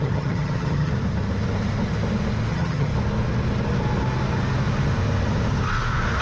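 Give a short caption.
A track car's engine running hard throughout, heard from inside the cabin.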